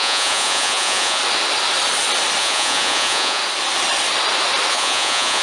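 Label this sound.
power tool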